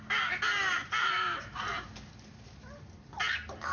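Rooks cawing: a run of harsh, rasping caws in the first couple of seconds, a short lull, then more caws near the end.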